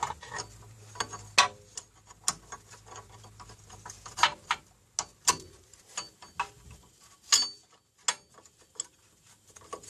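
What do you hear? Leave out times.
Irregular metallic clicks and clinks as new parking-brake shoes and their return springs are handled and fitted onto a Mercedes SLK 230's rear hub, with a few sharper clicks among them.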